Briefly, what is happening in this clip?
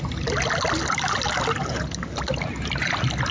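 Sea water lapping and trickling against the side of a small outrigger boat.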